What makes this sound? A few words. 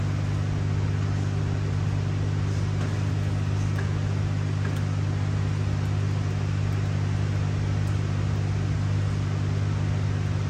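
hum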